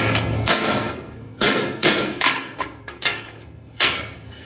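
Hammer blows on steel in a metalworking shop: about six sharp strikes at irregular intervals, each ringing briefly.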